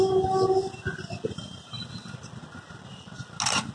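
DSLR shutter of a Canon EOS 5D Mark II firing once near the end, a short sharp mechanical click. A low rumble of wind on the microphone in the first second.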